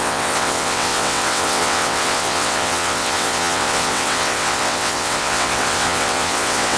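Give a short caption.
Steady rain falling on open water, an even, unbroken hiss of drops.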